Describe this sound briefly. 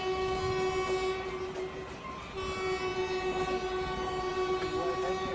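Electric locomotive's air horn sounding repeated long blasts on one steady high note, heard from a coach further back along the moving train over the running noise of wheels on track.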